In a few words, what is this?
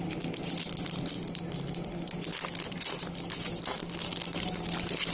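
pack wrapper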